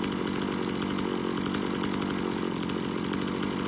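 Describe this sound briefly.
Stihl MS250 chainsaw's two-stroke engine idling steadily at a raised idle speed, now running again after its ignition coil air gap was reset.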